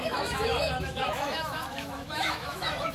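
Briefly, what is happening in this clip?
Several people talking at once: an agitated crowd's overlapping chatter, with no single voice clear.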